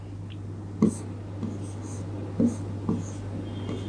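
Stylus writing on an interactive whiteboard screen: a few faint taps and light strokes as letters are drawn, over a low steady hum.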